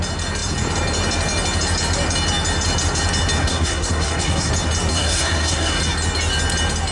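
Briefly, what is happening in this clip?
New York, Susquehanna & Western SD40-2 diesel locomotive approaching and passing close by, its EMD 16-cylinder two-stroke diesel engine rumbling steadily. It sounds its multi-chime air horn in long blasts.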